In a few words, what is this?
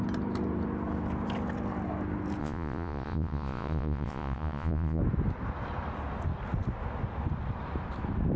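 machine hum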